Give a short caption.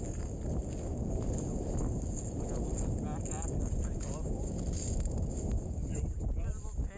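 Wind buffeting the microphone.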